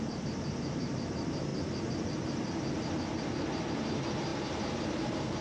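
Steady rushing noise with a faint low hum and a faint high pulsing a few times a second.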